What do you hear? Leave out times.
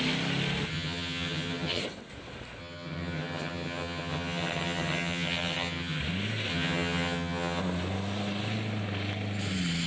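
Classic cars' engines revving up and falling back as they are driven hard through a loose gravel and mud course, one car after another, with gravel and tyre noise underneath. The engine note changes abruptly several times where one car gives way to the next.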